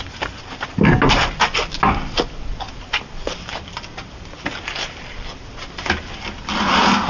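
Knocks and clicks from an all-terrain tire and steel wheel being worked off the hub, the loudest knock about two seconds in. Near the end comes a scraping rustle ending in a thud as the tire is laid down on concrete.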